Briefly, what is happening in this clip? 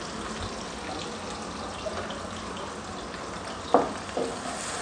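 Chopped onions sizzling steadily in hot oil in a metal karai.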